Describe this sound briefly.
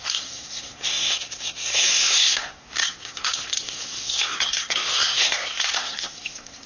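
Construction paper rustling and sliding across a glass tabletop as it is folded and creased, with many sharp clicks and knocks on the tabletop.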